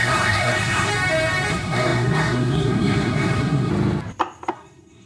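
A tour bus's multi-tone horn sounds a repeating pattern of notes over engine and traffic noise for about four and a half seconds. Then it cuts off suddenly, leaving a few light clicks.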